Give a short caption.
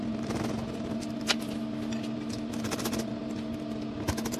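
Light clicks and ticks of small screws and a hand screwdriver working on a winch solenoid control box, a few sharper ticks standing out, over a steady electric hum.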